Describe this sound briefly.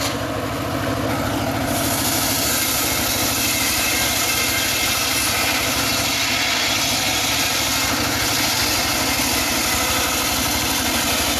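Homemade engine-driven circular sawmill running steadily while its large blade rips sengon logs into beams. The engine drones low under a high hiss of cutting, and the hiss drops away for a couple of short stretches.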